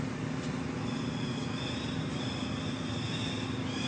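Outdoor background sound: a steady low rumble with a constant hum, joined about a second in by several thin, high, sustained tones.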